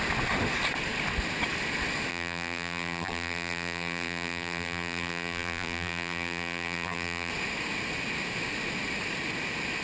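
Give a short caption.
Whitewater pouring over the falls' ledge and churning in the hole below, a steady loud rush.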